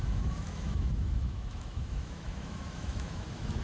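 Gusty wind buffeting the camera microphone, a rumbling low roar that rises and falls.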